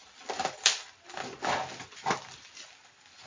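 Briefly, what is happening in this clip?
Thick plastic shipping wrap rustling and crinkling in irregular bursts as hands grip and pull at a wrapped parcel.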